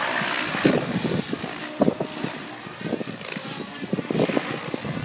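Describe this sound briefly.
Mikado Logo XXtreme 800 electric RC helicopter in flight: a steady high whine from the electric motor and the swish of its main rotor blades, swelling and fading over and over as it manoeuvres and passes.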